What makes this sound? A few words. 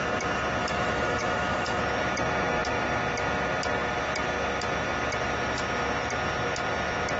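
ticking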